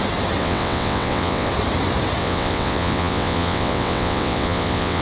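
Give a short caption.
Heavy rain pouring onto a flooded street, with floodwater rushing past: a steady, unbroken wash of noise.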